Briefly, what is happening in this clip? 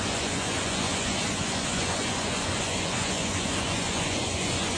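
River in sudden flash flood.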